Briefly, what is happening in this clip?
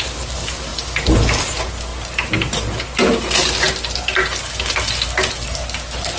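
Breaded chicken fillets frying in hot oil in a pan: a steady sizzle with frequent sharp crackles and clicks as the cooked pieces are lifted out with tongs.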